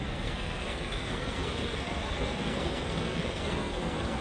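Steady background rumble and hiss of a large outdoor crowd at a fireworks display, with no bang or whistle heard while a shell climbs.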